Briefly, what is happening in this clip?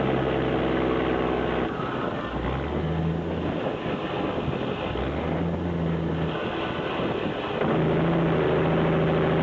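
Loaded Peterbilt logging truck's diesel engine running through loud exhaust pipes as it comes down a steep mountain grade.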